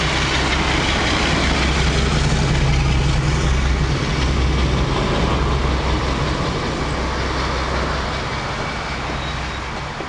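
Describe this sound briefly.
British Rail Class 52 'Western' diesel-hydraulic locomotive D1062 Western Courier, its twin Maybach V12 engines running as it approaches and passes along the platform.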